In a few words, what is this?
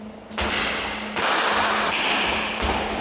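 hand clap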